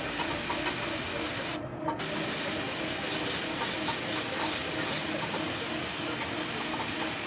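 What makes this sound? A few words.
spray gun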